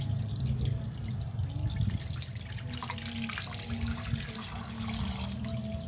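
Water trickling and dripping at a wet pipe joint, with small clicks and rubbing as a plastic water pipe is screwed into its fitting by hand.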